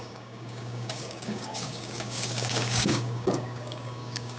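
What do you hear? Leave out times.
A small child chewing and biting a piece of toast, with a few short sharp knocks and bumps.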